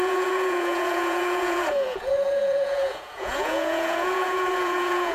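Motor whine of a radio-controlled model excavator working its boom: the pitch rises and holds for about two seconds, falls back, then rises and holds again, and cuts off suddenly just before the end.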